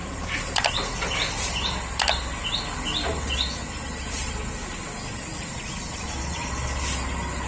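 Birds chirping: a run of short, rising chirps from about a second in to about three and a half seconds in. Two pairs of sharp clicks, just under a second in and about two seconds in, are the loudest sounds.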